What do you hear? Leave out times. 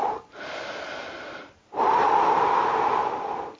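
A man breathing deeply and slowly to recover after a hard bout of high knees.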